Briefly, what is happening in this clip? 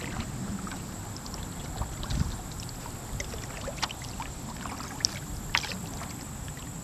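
Sea kayak gliding on calm water under quiet paddling.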